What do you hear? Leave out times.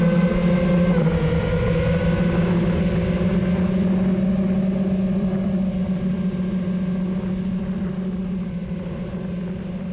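MB Epic 262 FPV quadcopter's brushless motors and propellers humming steadily at cruising throttle.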